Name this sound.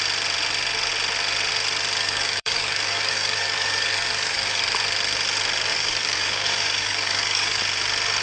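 film projector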